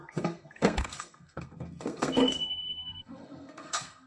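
Kitchen clatter of a few sharp knocks and clinks as utensils are handled by the stove, with a single high beep lasting about a second midway.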